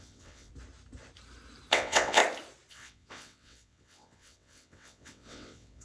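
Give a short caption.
A towel rubbing over a bare scalp as adhesive residue is wiped off: faint rubbing and rustling.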